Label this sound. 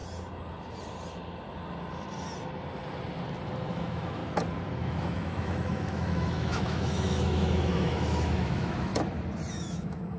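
RC crawler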